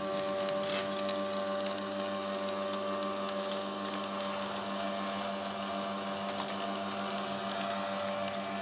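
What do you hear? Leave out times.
Small electric screw oil press running steadily while pressing sesame seeds, its motor and screw giving a constant hum, with a few faint clicks.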